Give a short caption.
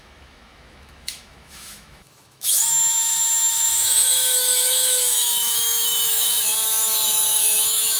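Angle grinder with a cut-off disc cutting through square steel tube.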